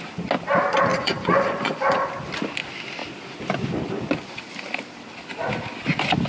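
Scattered clicks and knocks with rustling as a rear-facing infant car seat is handled and set onto a vehicle seat.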